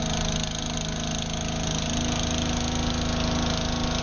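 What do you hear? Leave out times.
Small engine running steadily under load while the water tank's stand is raised.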